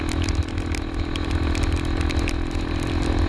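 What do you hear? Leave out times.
Single-cylinder dual-sport motorcycle engine running at a steady cruising speed, heard from the rider's seat, with wind rumble on the microphone and the hiss of tyres on a wet road.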